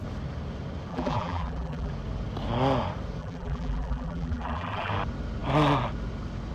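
A car engine idling with a steady low hum. Over it, a person gives four short, breathy huffs onto the car's window glass, fogging it.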